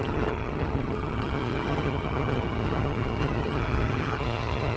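Motorcycle being ridden at a steady pace, its engine running under a constant low rumble of wind and road noise.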